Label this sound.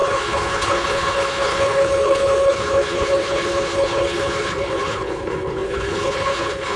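steam whistle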